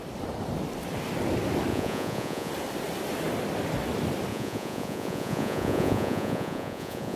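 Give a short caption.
Ocean surf.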